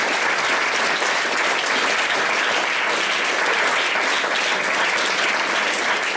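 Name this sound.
applause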